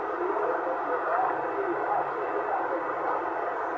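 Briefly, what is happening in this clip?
Yaesu FT-450 transceiver's speaker output on the 27 MHz CB band in upper sideband.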